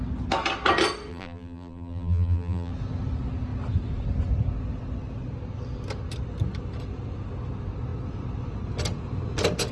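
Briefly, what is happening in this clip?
Keys jangling in short, irregular bursts as someone walks along a semi-trailer, over a steady low engine hum from an idling truck.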